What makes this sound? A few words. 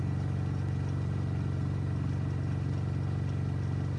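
RV slide-out motor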